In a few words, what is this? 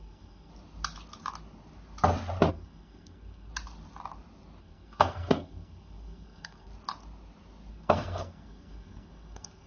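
spoon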